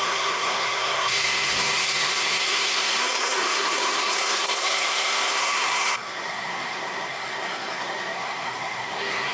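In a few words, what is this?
drill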